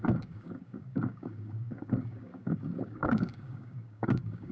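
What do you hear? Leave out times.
River water slapping against a floating boat's hull close to the microphone.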